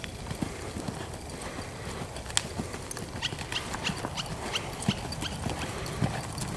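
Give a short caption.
American Quarter Horse mare's hooves striking soft arena dirt as she lopes under saddle, a run of muffled hoof falls. A few short high squeaks are heard along the way.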